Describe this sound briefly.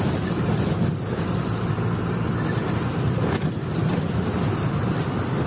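Truck engine running steadily with road noise, heard from inside the cab while driving.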